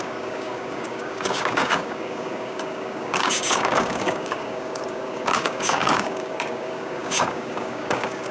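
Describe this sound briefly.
Dry, freeze-dried meatloaf pieces being picked off metal trays and dropped into a Mylar bag.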